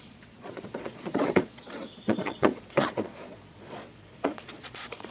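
Goat kids' hooves tapping and scraping on a plastic cooler lid as they scramble and tussle on it: irregular light knocks.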